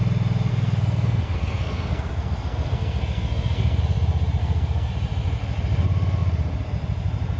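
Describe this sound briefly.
Can-Am three-wheeled motorcycle running, heard through a chin-mounted action camera on the rider's helmet.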